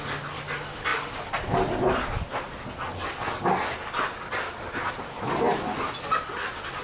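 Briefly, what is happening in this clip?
Two boxer dogs panting hard in rough play, in short irregular bursts.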